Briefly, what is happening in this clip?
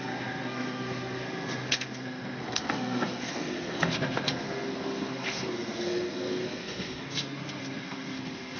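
Scattered clanks and knocks of parts being pulled and wrenched by hand in a car's engine bay, over a steady low hum.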